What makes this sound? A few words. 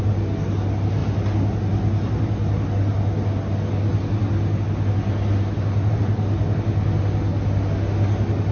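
industrial fan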